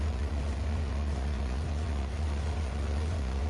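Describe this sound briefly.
Large vertical band sawmill running, its band saw blade cutting a big log into a slab, with a steady, loud low hum from the machinery throughout.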